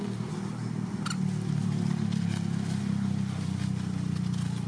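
A motor engine running steadily with a low hum that grows a little louder about a second in.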